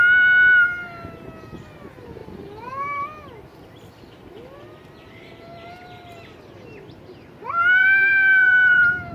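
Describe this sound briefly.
Two domestic cats caterwauling in an aggressive standoff before a fight.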